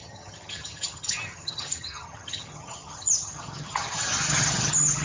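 Baby long-tailed macaque giving short, high squeaks starting about half a second in, the loudest a sharp falling squeal about halfway. A stretch of rustling and scuffling fills the second half.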